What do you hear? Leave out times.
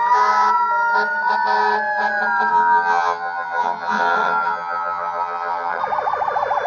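Sirens of several fire engines wailing and yelping over one another, their pitches rising and falling across each other.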